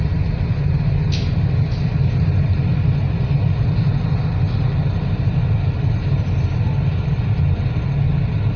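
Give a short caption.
Steady low rumble of a storm at sea heard aboard a ship: wind and heavy breaking waves.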